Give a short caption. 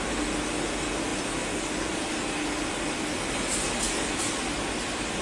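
Cable-making machinery running on a factory floor.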